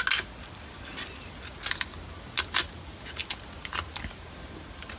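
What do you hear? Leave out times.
Scattered light clicks and taps of a small LCD display board being handled and pressed into a plastic case.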